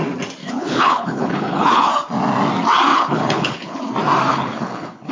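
Dogs growling in rough play, a Dogo Argentino puppy and a Maltese. The growling is continuous, with about four louder outbursts roughly a second apart.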